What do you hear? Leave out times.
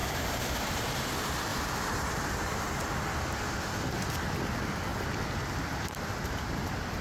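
City street traffic.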